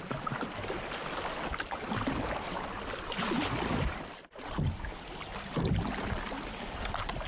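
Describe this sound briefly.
Kayak paddle strokes dipping and splashing in a slow river, with water running along the plastic hull.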